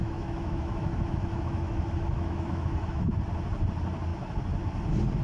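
Steady low background rumble, like a running motor, with no clear events in it.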